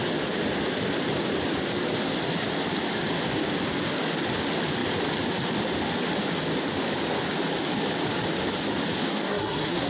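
Rushing water of a small mountain trout stream running high and fast after heavy rain, a steady, unbroken rush.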